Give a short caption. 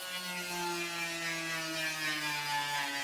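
Handheld rotary tool with a sanding drum running at high speed and grinding into the steel of a motorcycle gas tank, its whine slowly dropping in pitch over a hiss of abrasion. It is sanding the rust out of a small deep pit before the spot is filled with glazing putty.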